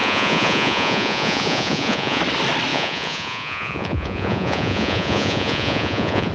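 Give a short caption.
Strong wind and rough sea around a sailing yacht: a dense, steady rush of wind and breaking water that shifts abruptly a few times.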